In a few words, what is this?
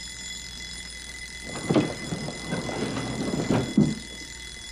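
alarm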